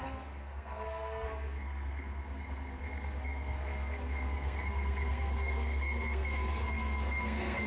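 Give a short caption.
EXO commuter train arriving at a station stop.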